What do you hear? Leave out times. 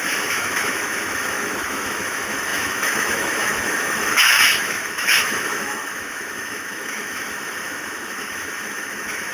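A forklift handling metal racks of hollow clay bricks.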